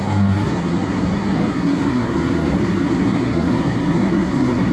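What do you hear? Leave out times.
NovaBus RTS transit bus heard from on board: its Cummins ISC diesel engine running at a steady pitch under a constant drone of cabin and road noise.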